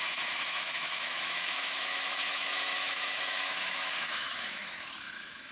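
Rotary hammer drill boring into a concrete wall with a masonry bit, running steadily, then slowing and winding down near the end. A short knock follows just before the end.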